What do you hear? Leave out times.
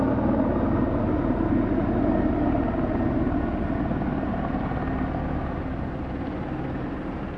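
Steady low drone of a passing engine, its pitch gliding slowly.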